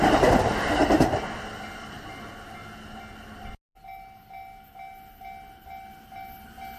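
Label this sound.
train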